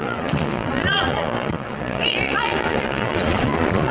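Volleyball being struck during an indoor rally: several sharp hits on the ball, the last a spike near the end, over steady arena crowd noise with short shouts.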